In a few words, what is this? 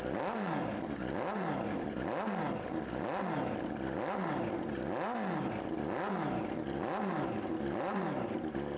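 motorcycle engine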